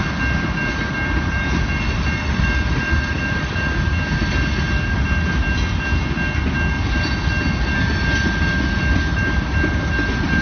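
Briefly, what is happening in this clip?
Freight train of tank cars and covered hoppers rolling steadily past: a continuous low rumble of wheels on rail with scattered faint clicks, and a steady high-pitched whine held throughout.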